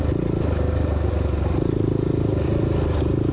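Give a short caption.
2008 Honda TRX400EX quad's single-cylinder four-stroke engine running under way on a gravel trail, its revs rising and falling repeatedly, with rattling from the machine over the rough ground.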